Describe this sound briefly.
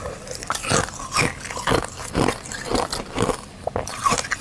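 Thin sheets of frozen ice being bitten, crunched and chewed, with crackling as shards are broken off and picked out of a silicone mould.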